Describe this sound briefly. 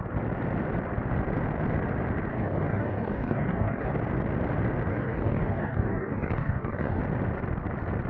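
Airflow and motor noise of a Dynam Hawk Sky electric RC plane in flight, picked up by its onboard camera: a loud, steady rush of wind over the microphone with little change in level.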